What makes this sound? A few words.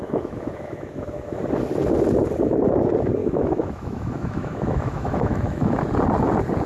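wind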